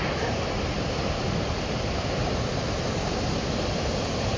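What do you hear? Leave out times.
River waterfall: brown water pouring over broad, stepped rock ledges into churning white water, a steady, loud rushing noise.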